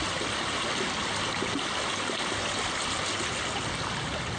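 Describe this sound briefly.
Small forest brook trickling over stones, a steady water sound with many small splashes.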